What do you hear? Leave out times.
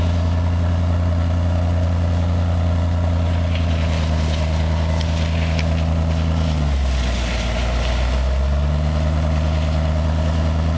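Range Rover V8 engine running with a steady low drone while towing a skier.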